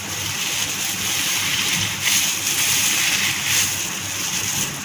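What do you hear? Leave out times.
A hand in a thin plastic glove kneading raw mince with chopped onion and spices in a glass bowl.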